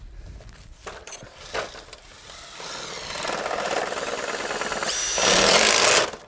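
Cordless drivers running screws into a metal gutter edge. A motor whine climbs in pitch, then a louder, harsher burst of driving comes near the end as a screw is run home.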